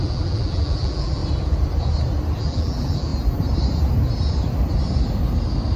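Outdoor background: a steady low rumble with a faint high hiss that swells and fades every second or so.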